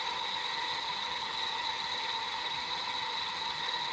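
Steady machine hiss with faint steady high tones, unchanging throughout.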